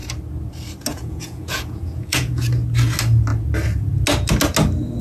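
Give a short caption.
Rotary control knobs of a window air conditioner clicking as they are turned, a run of sharp clicks.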